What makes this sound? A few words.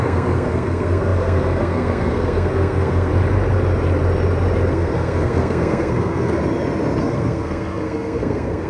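truck engine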